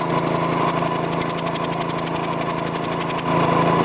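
Small Briggs & Stratton lawnmower engine running steadily with a fast, even beat. The level rises a little about three seconds in.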